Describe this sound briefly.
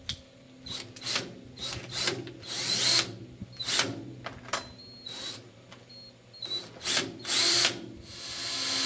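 DeWalt cordless drill boring a pilot hole through the steel lid of a 20 mm ammo can.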